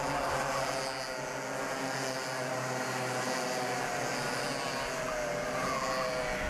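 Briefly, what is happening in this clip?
Several racing kart engines running together as a pack goes through a corner, their overlapping pitches rising and falling with the revs.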